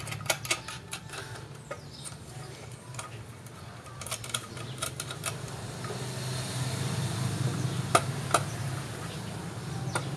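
Scattered light clicks and knocks of a small electric motor's metal mounting bracket being handled and adjusted by hand on a wooden board, over a low steady hum.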